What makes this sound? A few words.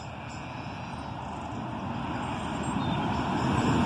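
vehicle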